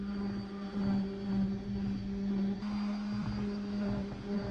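Corded random orbital sander running steadily with 320-grit paper against a fiberglass outboard cowling, a constant motor hum over the scratch of the pad on the surface.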